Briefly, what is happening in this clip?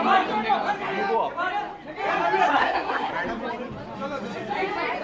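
Crowd chatter: many voices talking over one another in a packed room.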